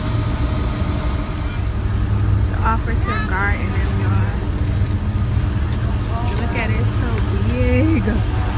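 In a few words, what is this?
forklift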